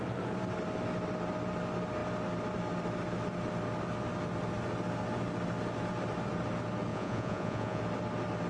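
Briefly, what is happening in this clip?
Cessna 172N Skyhawk's four-cylinder Lycoming engine and propeller droning steadily in cruise, heard inside the cabin, with a thin steady whine that sinks slightly in pitch.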